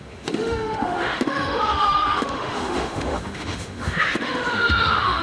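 Tennis rally on an indoor clay court: racket strikes on the ball about once a second, with the players' loud grunts drawn out on each shot.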